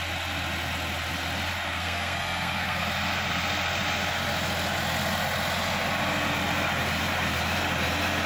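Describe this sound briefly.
Sonalika DI-50 RX Supreme tractor's diesel engine running steadily under load while it pulls a rotary tiller through dry field soil. It grows louder as the tractor comes closer.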